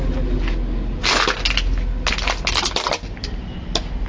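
Two bouts of crunching and crackling, about a second in and again around two to three seconds in, with a single click near the end, over a steady low rumble.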